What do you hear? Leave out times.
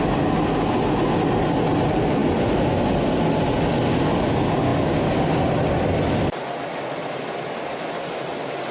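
Steady loud rumble of jet engine and rushing air heard inside the cockpit of a Blue Angels F/A-18 Hornet.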